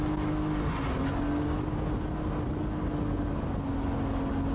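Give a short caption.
BMW E36 328is's M52 straight-six held at high revs while drifting, with tyres squealing.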